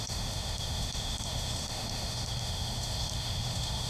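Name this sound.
campfire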